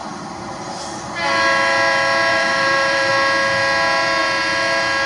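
Leslie RS3L three-chime air horn on an approaching diesel locomotive: one long steady blast that starts about a second in and cuts off just before the end, over the low rumble of the train.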